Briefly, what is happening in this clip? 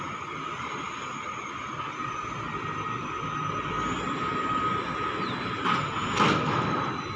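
Heavy diesel engines of a reach stacker and a container truck running, over a steady high whine.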